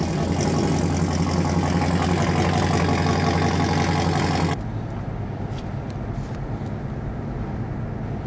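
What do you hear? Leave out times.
A pickup truck's engine running and pulling away, with several abrupt changes in the sound.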